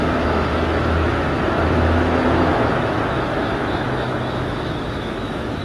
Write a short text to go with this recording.
Bangbae 5th Deconstruction Zone, Magpie, 방배5주택재건축구역, 낮